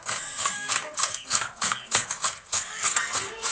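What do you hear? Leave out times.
Raw potato rubbed on a stainless-steel hand grater over a steel plate.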